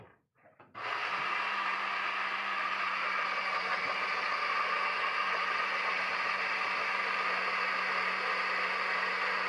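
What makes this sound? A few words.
blender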